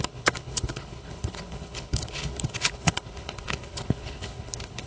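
Irregular small plastic clicks and taps as keycaps are picked from a tray and pressed onto the switch stems of a mechanical keyboard.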